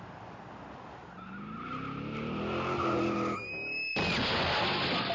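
Road noise rising, then tyres squealing briefly in a skid and, about four seconds in, a sudden loud crash as a small hatchback slams into a lorry's trailer, the din lasting about two seconds.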